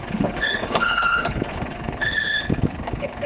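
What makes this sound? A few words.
tractor engine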